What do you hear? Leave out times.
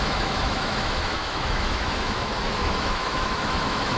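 Heavy farm machinery running steadily, a combine harvesting corn with a tractor working alongside.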